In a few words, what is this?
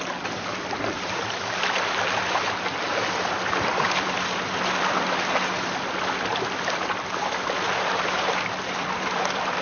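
river water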